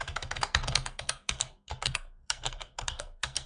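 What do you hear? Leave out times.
Computer keyboard typing in quick runs of keystrokes.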